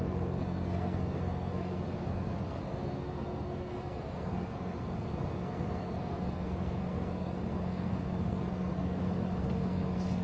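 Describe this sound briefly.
Euro 4 Mercedes-Benz Intouro bus's diesel engine running under way.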